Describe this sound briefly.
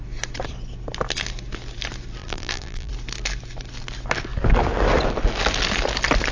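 Blocks of gym chalk crunching and crackling as gloved hands squeeze and crush them into powder.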